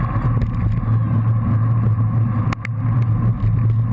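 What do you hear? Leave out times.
Steady wind rumble and road noise on a bicycle-mounted action camera moving at racing speed, with a few brief clicks scattered through.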